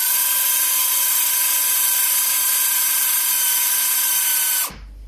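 Electric blender running steadily as it mixes pancake batter (flour, egg, milk), a steady whine over a whirring noise, then cutting off abruptly about four and a half seconds in.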